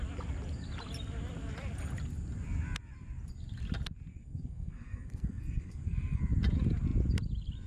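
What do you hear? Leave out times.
Birds calling outdoors, including crow-like caws, over a low rumble.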